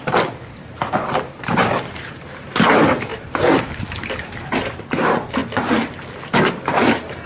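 A mason's trowel stirring wet cement mortar in a mixing box, with irregular wet scraping and slopping strokes about once or twice a second.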